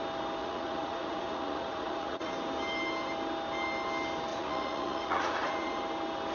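Forklift warning beeper sounding short beeps about once a second, starting about a third of the way in, over the steady hum of factory machinery. A brief louder rush of noise comes about five seconds in.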